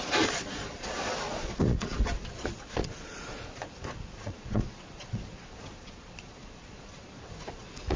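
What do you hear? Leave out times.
Wooden berth infill sections being handled in a small boat cabin: rubbing and shuffling.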